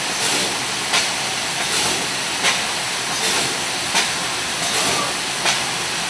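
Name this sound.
cutting machine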